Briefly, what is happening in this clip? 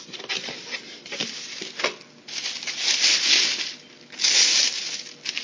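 Clear plastic packaging bag around a cable crinkling and rustling as it is handled.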